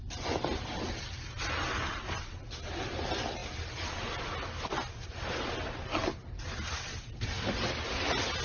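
Hands pressing and kneading floam, slime packed with tiny foam beads, giving a dense crunchy crackle that comes in repeated surges with each squeeze.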